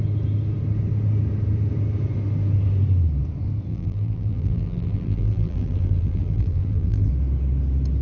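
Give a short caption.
Car engine and road rumble heard from inside the cabin while driving uphill, a steady low drone.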